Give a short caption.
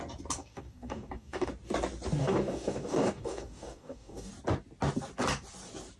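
Unboxing sounds: things being handled.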